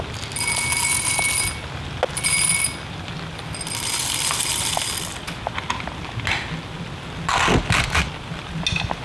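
Hand coffee grinder being loaded with beans and cranked: several short bursts of grinding noise, with sharp clicks and a cluster of knocks about seven and a half seconds in.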